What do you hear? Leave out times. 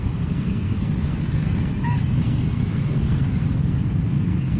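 Motor scooters and motorcycles idling in stopped traffic: a steady low engine rumble.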